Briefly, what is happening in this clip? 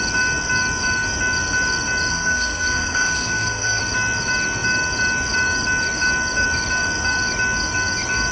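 A Metra commuter train approaching from a distance, heard as a faint low rumble. Over it, the louder and more prominent sound is steady high-pitched trilling: a fast pulsing hiss and several held tones.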